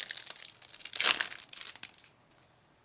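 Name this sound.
card pack wrapper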